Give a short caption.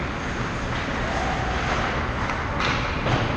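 Ice hockey skates scraping and stopping on the ice around the net, in several hissy bursts.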